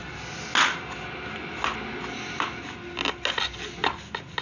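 A kitchen knife cutting a slab of barfi into pieces in a plastic tray: sharp clicks and taps of the blade against the tray, the loudest about a second in, then a quicker run of them in the second half.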